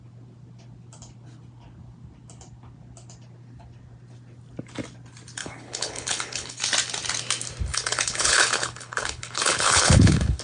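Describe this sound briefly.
A trading-card pack wrapper torn open and crinkled by hand.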